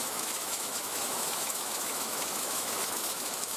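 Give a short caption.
Steady rain falling on wet ground and puddles, an even hiss that holds throughout.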